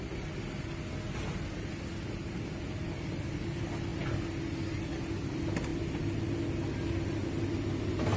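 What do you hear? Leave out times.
Heavy diesel engines running steadily: a Komatsu hydraulic excavator working under load as its bucket pushes a loaded truck through mud.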